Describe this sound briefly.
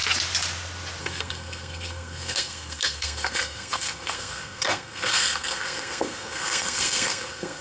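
Plastic packaging being handled by hand: a run of sharp clicks and crinkles.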